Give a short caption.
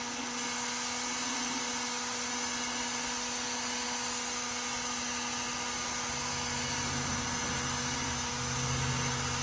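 Handheld electric heat gun running steadily: an even motor hum with fan hiss as it blows hot air onto PVC pipe to soften the plastic for shaping a net pot hole.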